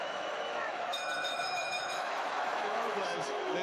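Steady arena crowd noise, with the boxing ring bell struck about a second in and ringing for about a second, the signal that the round has ended.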